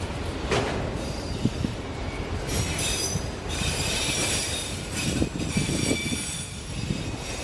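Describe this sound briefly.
Freight train of autorack cars rolling past.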